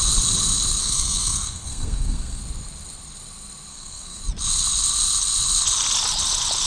Sasiono, Morska Street - faucet
hiss of a faucet attached to a pipe sticking out of the ground.
Poland, 17 August 2015, 14:03